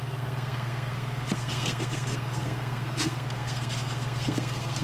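Steady low hum, with a few faint clicks and taps as a small Lionel postwar coupler assembly and an aluminum block are handled.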